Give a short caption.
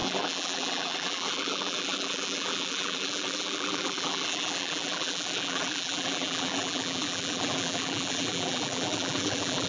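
A freight train's diesel-electric locomotives passing close beneath, engines running loud over a steady rolling noise.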